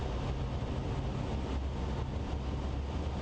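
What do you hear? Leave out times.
Steady rush of airflow with a low drone inside the cockpit of a Schweizer SGS 2-33A glider on aerotow.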